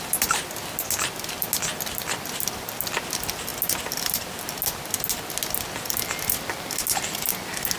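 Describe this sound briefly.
Quick, irregular metallic clicks of a hand ratchet and loose bolts as cam carrier bolts are undone on an engine cylinder head.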